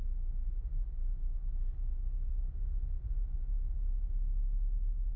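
Car on the move: steady low road and engine rumble.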